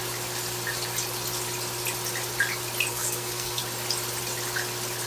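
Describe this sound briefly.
Aquarium water making small, irregular drip-like plinks and bubbles over a faint steady low hum.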